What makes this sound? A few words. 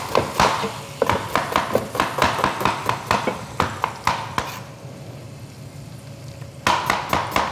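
knife chopping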